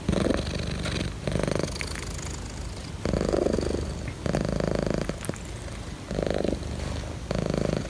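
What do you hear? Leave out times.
Domestic cat purring contentedly while its chin and cheek are scratched.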